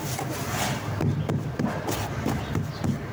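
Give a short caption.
Hands patting and squeezing damp, crumbly sand-cement mix in a plastic tub.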